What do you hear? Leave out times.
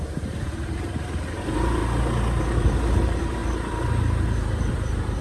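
A vehicle engine running steadily, with wind rushing on the microphone as it moves.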